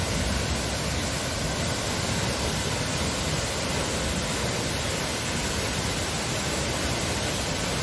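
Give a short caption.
Waterfall crashing into a shallow rock pool: a steady, loud rushing noise.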